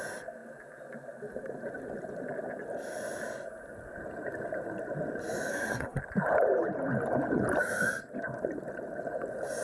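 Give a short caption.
Scuba regulator breathing underwater.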